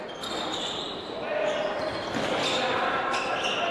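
Gym sound during a basketball game: a ball bouncing on the court, with voices echoing in the large hall.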